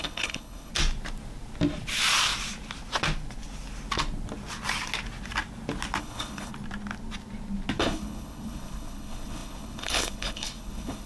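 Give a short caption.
Hands handling a fold-out cardboard CD case with plastic disc trays: scattered sharp clicks and taps, with a few brief rustles of card and packaging.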